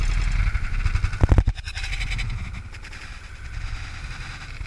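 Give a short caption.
Mountain bike rattling and its tyres running over rough dirt singletrack, with wind rumbling on the microphone.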